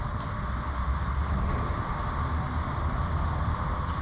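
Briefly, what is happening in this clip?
Kayak moving on the water: a steady low rumble with a hiss over it, from water along the hull and wind on the camera, with a few faint ticks.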